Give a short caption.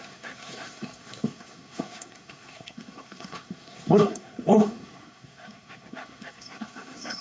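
A dog sniffing and panting quietly, with faint scuffling.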